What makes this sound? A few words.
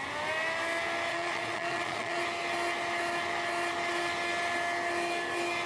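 heat gun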